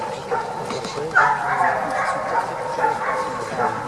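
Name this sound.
dog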